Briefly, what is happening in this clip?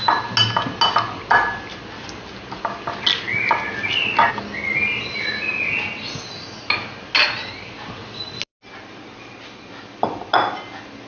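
Metal spoon clinking and scraping against a ceramic bowl while stirring a wet chopped-herb mixture, in irregular clicks and knocks. Birds chirp in the background.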